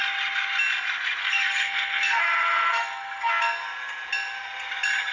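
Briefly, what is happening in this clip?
Sound-decoder diesel engine sound from HO-scale model locomotives, played through their small onboard speakers as they run on the track.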